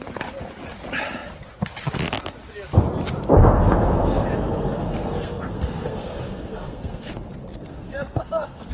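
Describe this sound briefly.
Gunfire in woods.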